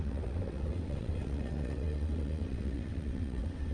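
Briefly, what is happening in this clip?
Norfolk Southern mixed freight train's cars rolling past at speed: a steady low rumble, with the wheels clacking over the rail joints.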